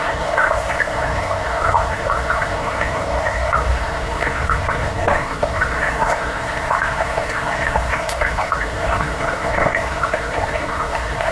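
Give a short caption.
Shallow stream water trickling and babbling over stones, with a couple of sharper knocks or splashes.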